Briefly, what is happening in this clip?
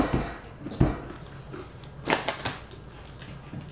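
Tortilla chips being crunched and handled: a few short crunching noises and knocks in separate bursts.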